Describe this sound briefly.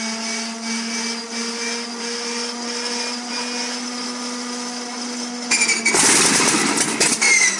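Shvetsov ASh-62 nine-cylinder radial aircraft engine being cold-started.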